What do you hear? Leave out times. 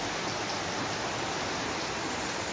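Floodwater rushing in a torrent down a street, a steady, even roar of water.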